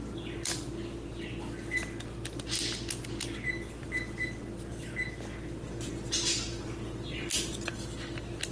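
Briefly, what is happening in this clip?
Metal selector switch of a homemade URU SMG dummy being flicked between its safe, semi-auto and auto positions, clicking as it snaps into each detent, where a pressure fork rides on the cam's flats.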